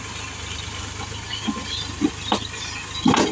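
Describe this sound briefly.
Plastic screw lid being fitted onto a clear plastic jar: a handful of short plastic clicks and knocks.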